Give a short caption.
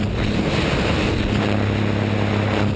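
Steady drone of a Cessna jump plane's engine and propeller under a loud rush of wind at the open door and over the camera microphone.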